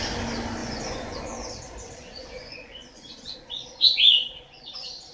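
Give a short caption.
Caged white-eye singing: long runs of rapid, high, twittering chirps and trills in bursts. A low steady hum sits underneath.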